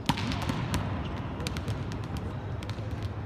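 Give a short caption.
Volleyballs being spiked during warm-up: irregular sharp smacks of hands striking balls and balls hitting the court, ringing in a large hall.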